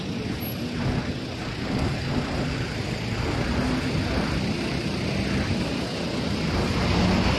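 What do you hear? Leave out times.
City street traffic on a wet road.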